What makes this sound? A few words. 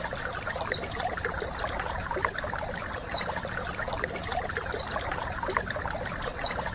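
white-eye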